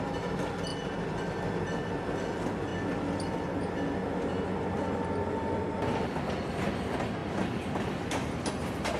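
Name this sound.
freight train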